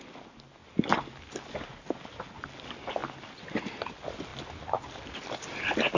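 Footsteps of several people walking over dry grass and forest litter: irregular crunching steps that start about half a second in.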